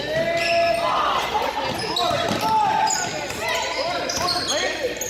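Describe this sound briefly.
Basketball dribbled and bouncing on a hardwood gym floor, with indistinct voices of players and spectators echoing in the large hall.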